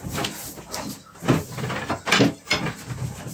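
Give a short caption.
Long thin baklava rolling pin (oklava) with pastry sheet wrapped around it, rolled back and forth under the palms on a tabletop. It makes a low rumble with a string of short knocks and swishes.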